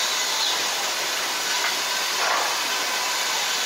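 Sausage, onions and garlic simmering in a lidded steel wok over a gas burner: a faint, steady sizzling hiss.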